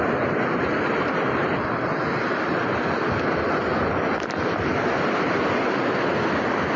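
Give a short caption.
Ocean surf breaking and washing around the wader's legs: a steady rushing wash of water, with wind buffeting the microphone.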